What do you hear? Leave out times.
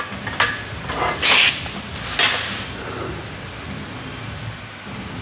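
A powerlifter's sharp, forceful breaths while bracing under a loaded barbell for a squat.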